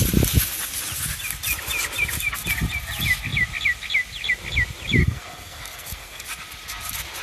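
A bird calling faintly: a run of about fifteen short, high notes, each sliding downward, about four a second, growing louder toward the end before stopping.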